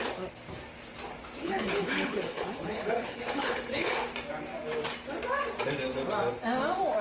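Serving utensils and cutlery clinking against plates and serving trays, in short scattered clicks among people's voices.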